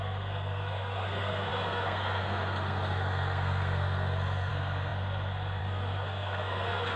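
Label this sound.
tractor engine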